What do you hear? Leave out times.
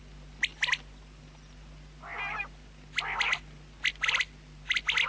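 Quail calling over and over.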